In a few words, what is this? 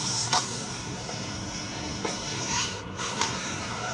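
wail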